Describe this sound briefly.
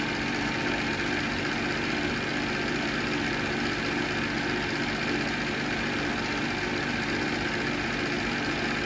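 Film projector running: a steady mechanical whir and hum that does not change.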